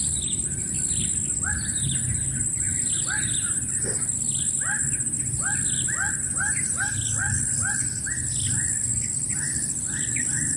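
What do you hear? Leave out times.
Outdoor natural ambience.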